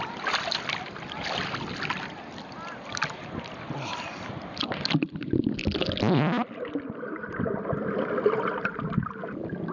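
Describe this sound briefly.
Water splashing and sloshing over a camera at the surface.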